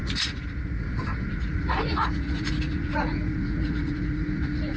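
Small parts being handled and fitted onto a 3D-printed plastic enclosure: one sharp click about half a second in, then a few faint taps and rustles, over a faint steady hum.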